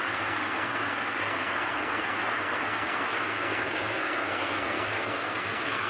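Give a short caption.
Electric walnut hulling machine running: a steady, dense rattle of walnuts churning against the grated drum as water sprays in, over a low steady hum from its motor and gear reducer.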